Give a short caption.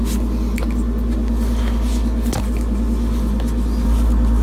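Low steady rumble of hands handling and rubbing close to the microphone while a small flashlight's bottom cap is unscrewed.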